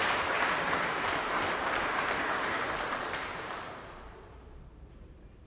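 Audience applauding, then dying away about three and a half seconds in.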